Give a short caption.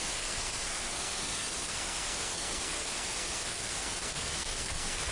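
Steady recording hiss from the microphone.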